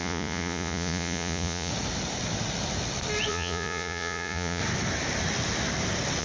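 Steady rushing noise from wind on the microphone, with a distant horn sounding once for about a second just past the middle.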